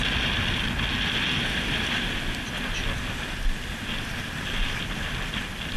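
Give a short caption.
Wind buffeting the microphone, with choppy sea washing against a harbour wall.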